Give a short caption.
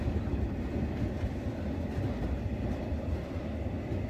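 Loaded container flat wagons of a long freight train rolling steadily past at close range: a continuous low rumble of wheels on rail with scattered clicks.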